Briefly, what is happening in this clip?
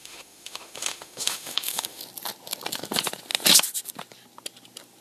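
Paper pages of a thick manual being flipped and handled, a long irregular run of rustles and sharp page flicks with a few short pauses.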